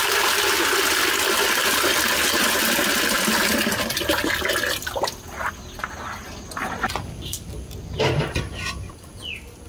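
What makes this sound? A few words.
water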